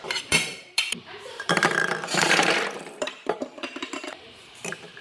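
Plastic toy food and toy dishes clattering and knocking together as they are handled and moved, with a sharp clack right at the start and a longer jumble of clatter about one and a half seconds in.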